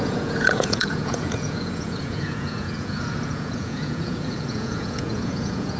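Three sharp clicks about half a second in as hands handle a small oil-filled cap and a scooter's oil filter cover, over a steady low background.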